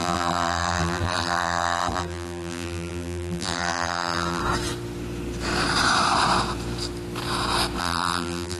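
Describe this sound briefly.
Sharpie fine-point permanent marker drawing on paper.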